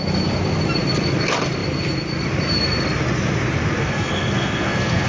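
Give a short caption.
Street ambience: a steady rumble of road traffic, with faint, thin high tones coming and going over it.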